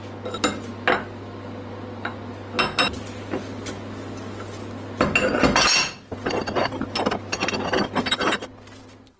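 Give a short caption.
Metal parts clinking and knocking as a workpiece is handled and clamped in a milling vise.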